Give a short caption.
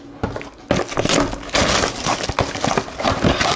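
Shrink-wrapped trading card boxes being opened.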